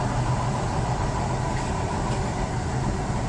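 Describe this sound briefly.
Metro train running along the track, heard from inside the carriage: a steady rumble and hum.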